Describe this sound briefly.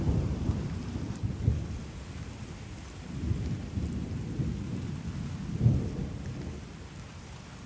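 Thunder during a thunderstorm.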